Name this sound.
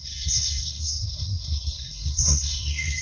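birds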